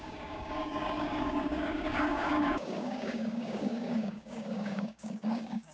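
Hand-cranked ice auger drilling through lake ice, its blades giving a steady, pitched grinding groan. About halfway through the pitch drops lower, and the groan comes in short, uneven pulses.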